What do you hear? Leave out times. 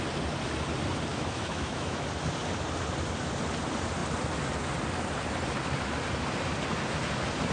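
A steady rush of falling water from a small waterfall, its sound shifting a few times along the way.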